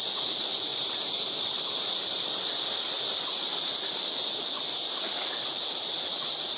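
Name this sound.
insects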